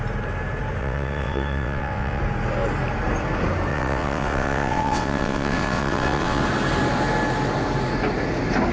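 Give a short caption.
Valtra T-Series tractor's diesel engine running steadily.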